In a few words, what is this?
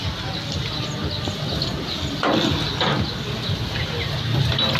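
footsteps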